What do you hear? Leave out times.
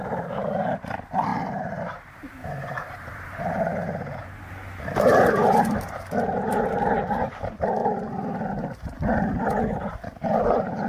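Dogs growling in a tug-of-war over a ball, play-fighting.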